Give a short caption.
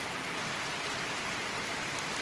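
Heavy rain pouring down steadily, with runoff streaming off the edge of a corrugated sheet roof.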